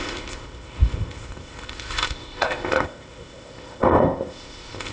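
A handful of short knocks and clinks of dishes and utensils handled on a kitchen worktop: a dull thump about a second in, two clinks close together near three seconds, and the loudest knock just after four seconds.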